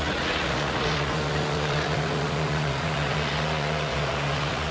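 Pitts aerobatic biplane's piston engine and propeller droning in flight, holding a steady pitch that drops slightly near the end.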